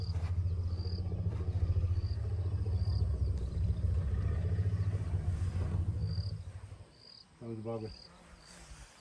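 Elephant rumble: a long, deep, steady rumble that stops about six and a half seconds in, part of the greeting rumbles between elephants meeting each other.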